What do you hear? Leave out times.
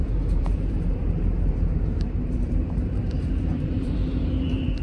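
City express bus on the move: steady engine and road rumble.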